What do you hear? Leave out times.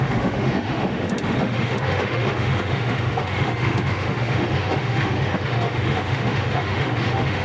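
Tractor running steadily with strange noise from its gearbox, which the owner puts down to failing main-shaft bearings between the clutch and the gearbox, their ball cages gone.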